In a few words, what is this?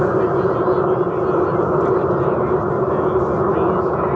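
rocket launch recording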